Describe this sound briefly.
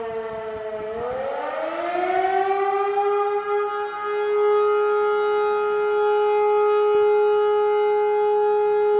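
Rooftop electromechanical civil-defence siren sounding a loud, steady howl.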